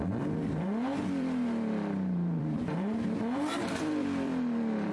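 Turbocharged BMW M50 inline-six in an E30, muffler removed so it runs through a 3-inch pipe, resonator and blast pipe, revved twice from idle. Each rev climbs quickly and then falls away more slowly.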